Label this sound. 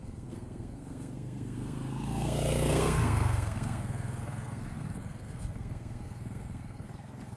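motorcycle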